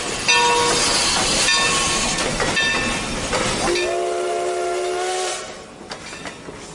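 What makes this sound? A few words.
steam train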